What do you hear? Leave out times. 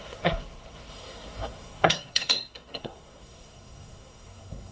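Wrench clinking and knocking on the tilt bolt of a drill press's cast-iron table as the table is loosened and tilted to a new angle: a handful of sharp metallic clinks at uneven intervals.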